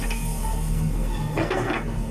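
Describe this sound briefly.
Tractor engine running steadily, heard from inside the cab while it tows a folded disc harrow, with intermittent clanks and rattles.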